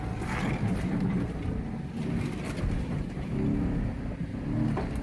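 Vehicle engine and road rumble heard from inside the cab while driving at speed; a dense, continuous low rumble.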